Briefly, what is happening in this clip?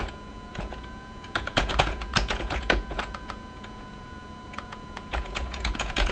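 Computer keyboard typing: quick bursts of keystrokes with short pauses between the bursts.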